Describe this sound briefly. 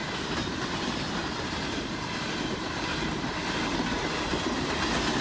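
Freight train of steel open-top hopper cars rolling past at speed: the wheels rumble and clack over the rail joints in a loud, steady, unbroken rolling noise.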